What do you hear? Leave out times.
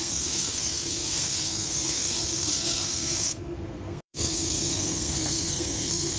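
Automotive paint spray gun spraying red basecoat onto a car bumper.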